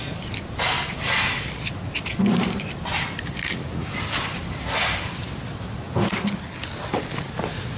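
Small pocket lighter being flicked again and again, irregular scratchy strikes with handling rustle and one sharp click about six seconds in, before it catches.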